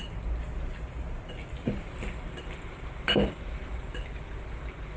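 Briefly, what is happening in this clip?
Chopsticks stirring marinated beef slices in a ceramic bowl, clicking against the bowl now and then.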